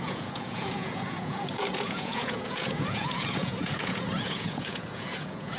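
Axial SCX10 electric scale rock crawler climbing over loose rocks: a low steady hum from its brushed motor and gearbox, with scattered clicks and knocks as the wheels and chassis strike stone, the sharpest about one and a half seconds in and again around three.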